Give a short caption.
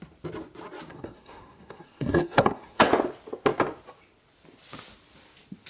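A cloth-covered book case being opened and its bound volumes slid out and handled on a wooden bench: rubbing, scraping and knocks.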